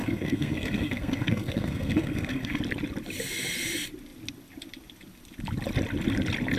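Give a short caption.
Scuba diver breathing through a regulator underwater.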